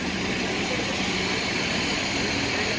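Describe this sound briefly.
Steady street din of traffic, with vehicle engines running and idling.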